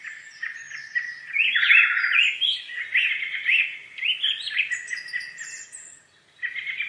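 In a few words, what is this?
songbird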